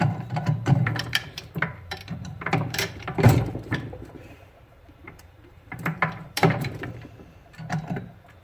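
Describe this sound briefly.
Geared, hand-cranked rolling mill with grooved square-wire rolls being cranked. Its gears and frame clunk and click in repeated bunches as a platinum bar is rolled down toward square stock, with brief pauses between passes.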